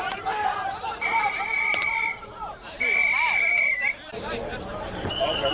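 A referee's whistle, blown in two long, steady blasts of about a second each, with a fainter third blast near the end, over sideline chatter.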